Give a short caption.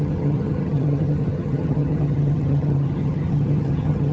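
Cabin noise of a Boeing 737 MAX 8 climbing out after takeoff: its CFM LEAP-1B turbofans running at steady power, a constant low rush with a steady hum, heard from inside the cabin.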